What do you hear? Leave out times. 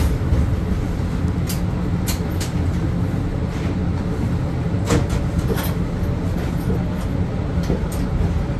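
Bombardier BiLevel commuter rail car, heard from inside: a steady low rumble with scattered clunks and knocks.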